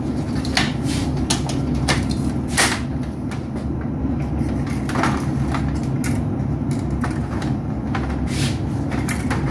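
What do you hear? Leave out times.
Scattered plastic clicks and knocks as an HP LaserJet printer's top cover assembly with its control panel is set down and fitted onto the printer body, over a steady low hum.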